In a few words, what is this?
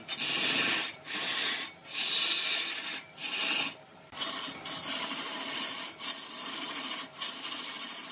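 wood abrading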